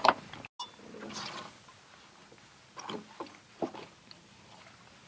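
A couple of sharp metallic clinks as the bridle's stainless chain hook comes up off the anchor chain. After an abrupt cut, quieter handling follows: a few soft knocks and clicks as the rope bridle is gathered in.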